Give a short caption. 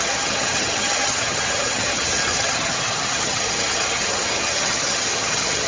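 Sawmill band saw and log carriage running while sawing a hinoki cypress log into lumber: a loud, steady mechanical noise.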